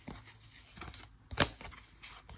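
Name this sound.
card pack wrapper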